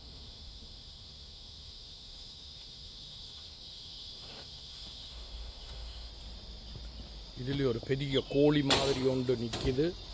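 Steady high-pitched insect chorus running throughout. From about seven and a half seconds in, a man's voice speaks loudly over it in short bursts.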